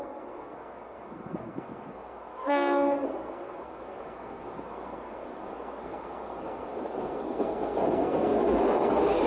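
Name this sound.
train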